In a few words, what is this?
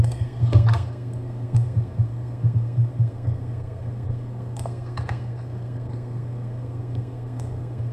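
computer mouse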